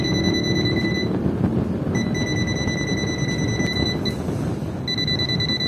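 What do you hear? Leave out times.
UNI-T clamp meter's non-contact voltage (NCV) detector beeping with a high-pitched tone near a live phase wire, signalling voltage present.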